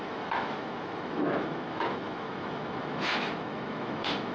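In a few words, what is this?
tofu strainer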